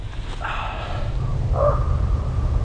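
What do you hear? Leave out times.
A crow-family bird cawing.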